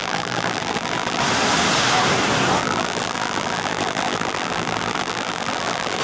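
Ocean surf: small waves breaking and washing into whitewater, a steady rush.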